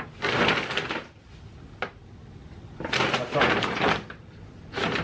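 Paper delivery bags rustling and crinkling as they are lifted and rummaged through, in two spells, with a single sharp click about one and a half seconds in.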